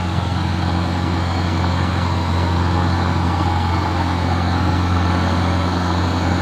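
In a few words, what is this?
tractor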